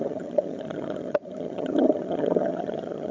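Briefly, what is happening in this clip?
Underwater ambience heard through a submerged camera: a steady rushing water noise that swells and fades a little, with about ten sharp clicks scattered through it.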